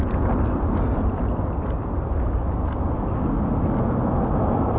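Steady wind rush and road noise from riding an open vehicle along a road at speed, with a constant low hum underneath.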